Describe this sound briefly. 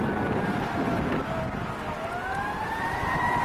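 Fire engine's Federal Q2B mechanical siren wailing: it winds up quickly, coasts slowly down.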